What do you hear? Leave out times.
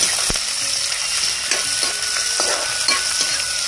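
Sliced onions sizzling in hot oil in a kadhai, stirred with a steel ladle whose scrapes and knocks against the pan come irregularly over the steady sizzle.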